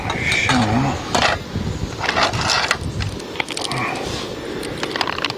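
Irregular sharp clicks and knocks of things being handled, with a brief low voice about a second in.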